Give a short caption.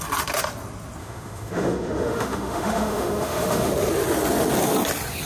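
Skateboard wheels rolling over rough concrete, with sharp clacks of the board hitting the ground several times.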